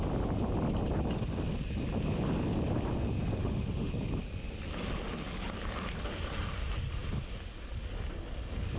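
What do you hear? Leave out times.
Wind rushing over an action camera's microphone as a mountain bike rolls along a dirt road, with scattered small rattles and clicks.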